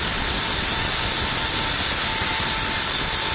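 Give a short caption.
Sawmill band saw running and ripping a white teak board lengthwise: a loud, steady machine noise with a strong high hiss from the blade in the wood.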